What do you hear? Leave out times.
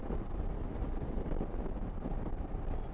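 Wind buffeting the rider's microphone while riding a Royal Enfield Himalayan, the motorcycle's 411 cc single-cylinder engine running underneath.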